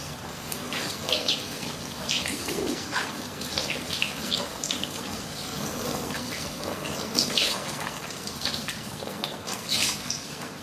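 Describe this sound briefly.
Water poured from a small metal cup over wet hair at a shampoo basin, splashing and trickling in irregular bursts, along with the wet rubbing of hands working the hair.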